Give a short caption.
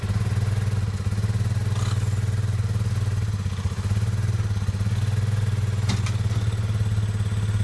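Engines running steadily during a chain tow of a utility vehicle stuck in mud by a loader tractor.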